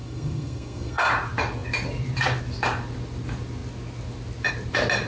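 A spoon knocking against a container while scooping out spinach-artichoke mixture: one sharp clink about half a second in, then a string of lighter taps and a quick cluster of them near the end.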